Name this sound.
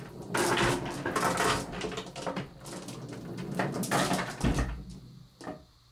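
marbles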